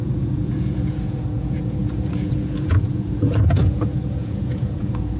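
Steady low background hum with a sharp knock about two and a half seconds in and a short cluster of louder thumps and rattles just after.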